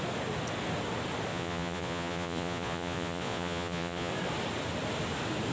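River in flash flood: a torrent of muddy floodwater rushing past, a steady, even rush of water.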